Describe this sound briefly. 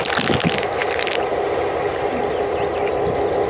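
Diesel freight locomotive approaching at a distance: a steady engine drone.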